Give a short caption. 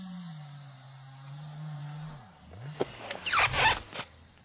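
Small winter ice-fishing reel's drag slipping as a fish pulls line.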